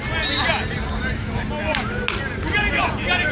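Indistinct chatter of several people talking at once outdoors, over a steady low rumble.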